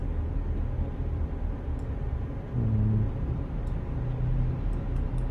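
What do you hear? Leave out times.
Steady low rumble and hiss of background room noise, with faint light mouse clicks scattered through it.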